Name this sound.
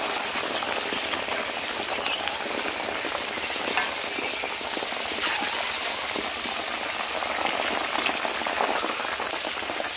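frying oil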